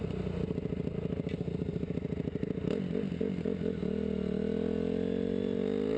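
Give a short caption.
Honda CRF250R dirt bike's single-cylinder four-stroke engine running under load on the road.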